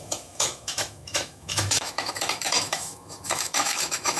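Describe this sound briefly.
Hand cleaning of kitchen cupboards and wall tiles: a cloth rubbing and scrubbing on hard surfaces.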